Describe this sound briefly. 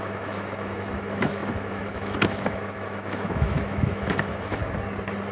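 Steady low hum with a few faint clicks and some soft low thumps.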